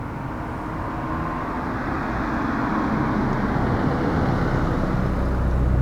Berlin: Vermessungspunkt Friedelstraße / Maybachufer - Klangvermessung Kreuzkölln ::: 17.04.2013 ::: 02:17